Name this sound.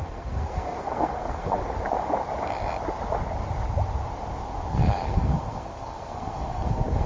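river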